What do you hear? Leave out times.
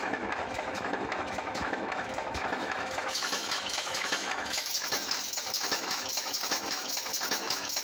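Power press with a progressive die stamping small metal parts from a steel strip, striking in a fast, even rhythm of metallic punching strokes.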